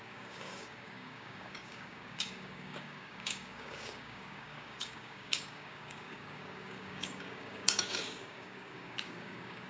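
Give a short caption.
Eating sounds.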